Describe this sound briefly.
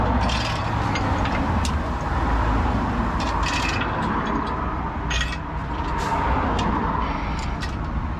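Steel recovery chain clinking and rattling in short, irregular clicks as it is fed around a lorry's rear axle. A steady low engine rumble runs underneath.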